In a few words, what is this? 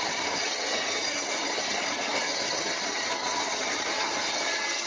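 circular saw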